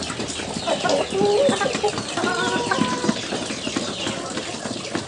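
Chickens clucking a few times in their pen, over a patter of small clicks and rustling.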